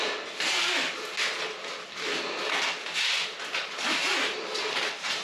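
TRX suspension-trainer nylon straps sliding through their adjuster buckles as they are lengthened: a string of short scraping rubs, the loudest about three seconds in.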